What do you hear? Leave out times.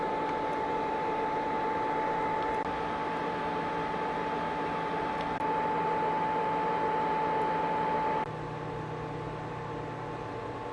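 Induction cooktop giving a steady, high-pitched whine under a pan of chicken and black beans, with a silicone spatula scraping and knocking a few times on the pan as the food is stirred.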